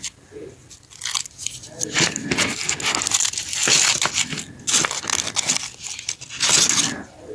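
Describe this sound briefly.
Foil wrapper of a Hershey's dark chocolate kiss crinkling and tearing as fingers peel it off, in irregular crackles and rustles.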